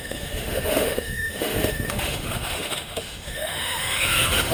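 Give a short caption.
Axial Wraith RC rock crawler's 27-turn brushed electric motor and geared drivetrain whining, rising and falling in pitch with the throttle as it crawls over rocks. A low rumble of wind on the microphone runs underneath.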